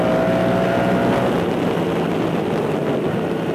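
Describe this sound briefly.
Yamaha MT-07 parallel-twin engine with an aftermarket MIVV GP carbon exhaust, heard on board while riding. The pitch climbs and drops several times as the bike accelerates, changes gear and rolls off the throttle for corners.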